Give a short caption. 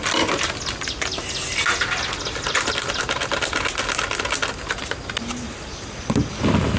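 Food-prep handling sounds.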